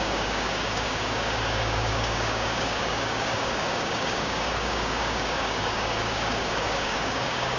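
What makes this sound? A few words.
rain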